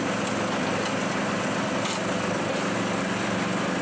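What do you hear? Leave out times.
A small engine-driven pump running steadily at the trench, over the idling diesel engine of an FB200.2 backhoe loader, with a few light knocks of tools.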